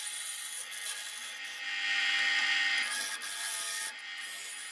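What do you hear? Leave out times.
Double bench grinder's abrasive wheel grinding the steel blade of an old meat axe to reshape it. It makes a steady high hiss of metal on stone that swells and eases as the blade is pressed in and let off.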